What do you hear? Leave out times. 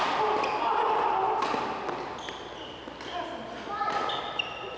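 Badminton rally in a large echoing hall: irregular sharp cracks of rackets hitting the shuttlecock, with short high squeaks of court shoes on the mat and voices in between.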